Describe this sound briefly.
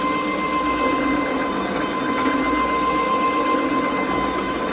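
Renovator carpet brushing machine running steadily as it is pushed across carpet: an electric motor with a constant whine over the rumble of its brushes on the pile.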